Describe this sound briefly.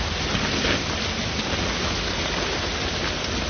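Heavy rain falling steadily, heard from beneath a rock overhang, with a few sharper drops landing close by now and then.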